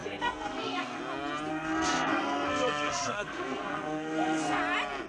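Cattle mooing loudly, several long calls overlapping one another.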